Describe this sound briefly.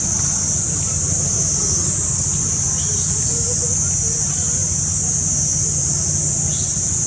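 A chorus of insects droning: a continuous shrill buzz, even throughout, over a low steady hum.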